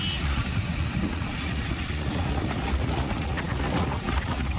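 Steady rumble of wind buffeting the microphone, with the road and running noise of the motorcycle it is riding on.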